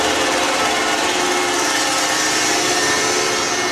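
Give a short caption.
Steady hum of running machinery, several constant tones over a broad hiss.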